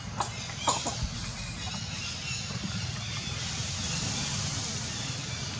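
Outdoor ambience with a steady hiss and low rumble, and a few short sharp animal calls about half a second and a second in.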